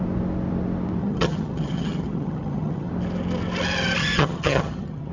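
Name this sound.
drill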